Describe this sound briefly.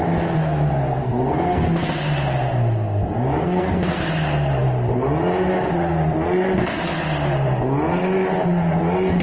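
Hyundai Excel with a swapped-in Veloster N turbocharged 2.0-litre four-cylinder engine, revved repeatedly while stationary.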